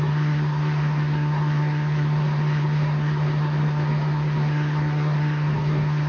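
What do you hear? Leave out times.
Circular sawmill running steadily with no cut under way: the power unit and belt drive keep the big blade spinning, giving a steady low hum with higher overtones.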